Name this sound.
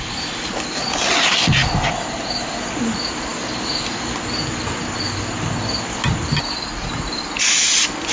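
spray paint can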